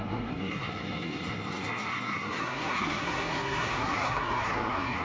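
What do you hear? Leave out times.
Military fighter jet engines (Swiss F/A-18 Hornets and F-5 Tigers) running loud and continuous.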